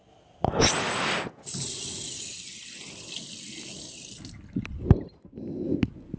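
Bathroom sink tap running into the basin, with hands washing under the stream. The water comes on loudly about half a second in and stops just before four and a half seconds in. After it come a few sharp knocks.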